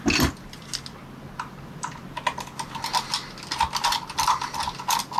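Light irregular clicking and tapping of a small screw and tools being handled while fitting the screw into a plastic RC truck part. There is a single knock just after the start, and the clicks come thick and fast from about two seconds in.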